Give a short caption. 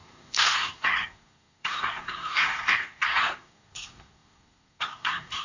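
Computer keyboard typing: quiet, irregular keystroke clicks in short runs with pauses between them.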